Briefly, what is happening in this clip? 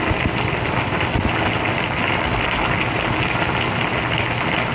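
Squid soup simmering in a wok: a faint, steady bubbling hiss with scattered small pops.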